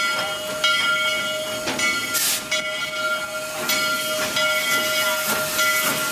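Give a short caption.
The Handy Dandy No. 9 steam locomotive, heard from the cab. Its exhaust chuffs in a steady beat.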